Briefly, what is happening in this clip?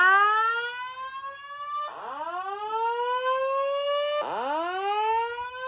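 Simplex voice-evacuation fire alarm speaker sounding the whoop evacuation tone that alternates with the spoken evacuation message.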